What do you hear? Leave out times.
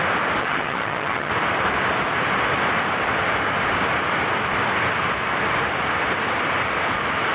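Coal pouring out of a railcar as a rotary car dumper turns it over.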